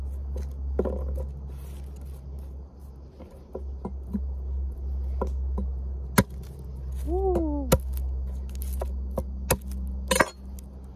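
Garlic cloves being peeled and cut with a small knife on a wooden board, over a steady low hum. Soft rustling of the papery skins comes first, then a few sharp knocks of the knife on the board in the second half.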